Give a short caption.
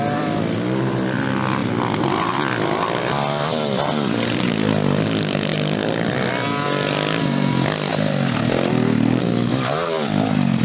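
Several pit bikes, small dirt bike engines, racing together, each revving up and dropping back over and over as they are ridden hard and shift gears, their engine notes overlapping.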